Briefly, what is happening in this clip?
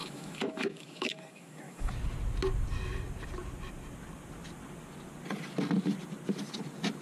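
Hands and tools working on the rubber radiator hose and plastic air intake duct in a car engine bay: scattered clicks and knocks of parts being handled.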